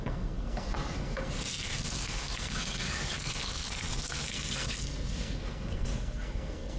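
Water running from a tap into a sink for about three seconds, starting about one and a half seconds in and cutting off, with a few light clicks just before it.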